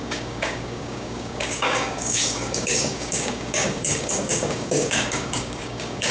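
Utensils clinking and tapping against a bowl while guacamole is being mixed: after a quiet second or so, an irregular run of sharp clicks, several a second, that stops near the end.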